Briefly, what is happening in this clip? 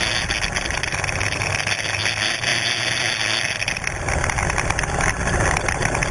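Kymco 250 quad's engine running at low speed on the move.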